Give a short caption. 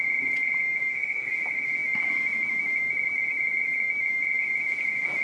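Radio teletype (RTTY) signal from an Icom IC-7300 transceiver's speaker: a steady high-pitched two-tone warble of frequency-shift keying as the radio receives another station's contest exchange.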